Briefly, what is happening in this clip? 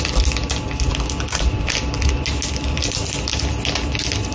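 Small plastic packaging bag crinkling as it is handled and opened by hand: a quick, uneven run of small crackles and clicks.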